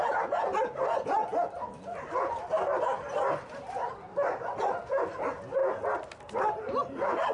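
Dogs barking repeatedly, short overlapping barks coming several times a second with no break.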